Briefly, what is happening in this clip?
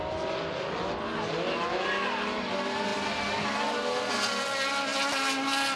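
A pack of compact dirt-track stock cars racing around the oval, several engines overlapping and revving up and down in pitch as they run through the turns and down the straights.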